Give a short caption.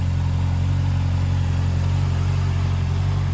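Honda CBR650R's inline-four engine idling steadily, with no revving.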